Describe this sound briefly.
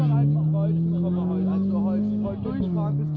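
BMW E30 rally car's engine accelerating away out of a corner, its pitch rising and falling through the gear changes.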